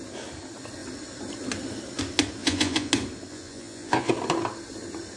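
Ground pepper being tipped and scraped from a plastic bowl into a pot of simmering tomato stew. A run of sharp taps comes about two to three seconds in and another cluster a little after four seconds, over a steady low hiss of the simmering pot.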